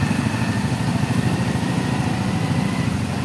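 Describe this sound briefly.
A two-wheeler's engine running steadily at low speed in slow, jammed traffic, mixed with the engines of the surrounding cars and motorbikes. A faint steady whine sits over the low engine note.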